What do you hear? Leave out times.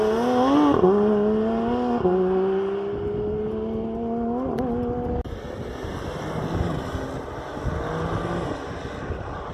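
A Ford Mustang drives past with a low engine rumble.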